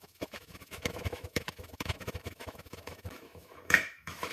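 A fork mashing and crumbling extra-firm tofu in a bowl: a quick, uneven run of taps and scrapes of the tines against the bowl, with one louder clink about four seconds in.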